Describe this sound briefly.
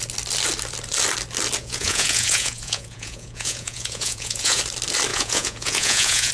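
Plastic trading-card pack wrappers crinkling in irregular bursts as the packs are opened and handled.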